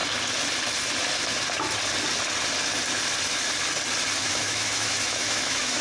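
Parotta shallow-frying in hot oil in a pan, a steady sizzle; one light click about one and a half seconds in.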